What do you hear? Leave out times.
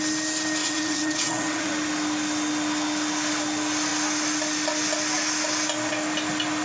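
Steady whir of a running machine motor with a constant hum, during repair work on a pressing machine.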